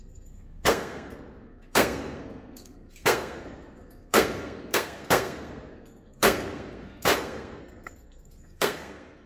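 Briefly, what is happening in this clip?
Pistol shots in an indoor range.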